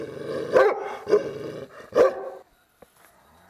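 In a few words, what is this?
dog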